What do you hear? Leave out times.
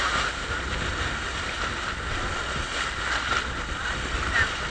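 Small motorboat under way: a steady engine drone with water rushing and splashing along the hull, and wind buffeting the microphone.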